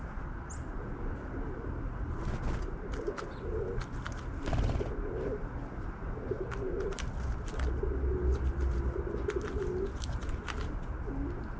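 Doves cooing in a string of low, wavering phrases, with short high ticks from small birds scattered among them over a steady low rumble.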